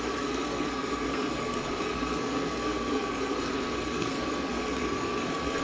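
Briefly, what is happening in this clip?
Gyoza steaming and frying in a covered pan on an induction cooktop: a steady bubbling sizzle over the hum of the hob.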